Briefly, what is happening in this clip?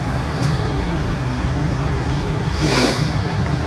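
Steady low drone of idling engines, with faint short high chirps scattered throughout.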